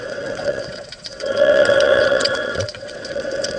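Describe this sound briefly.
Scuba diver breathing through a regulator underwater.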